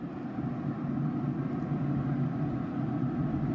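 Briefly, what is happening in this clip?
Traeger pellet grill running with its lid open: a steady, even hum from its fan.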